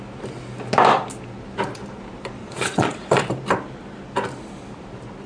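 Small metal hand tools clicking and clinking against a circuit board and workbench while the board is being worked on: several sharp clicks, the loudest about a second in.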